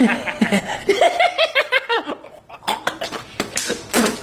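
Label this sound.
laughter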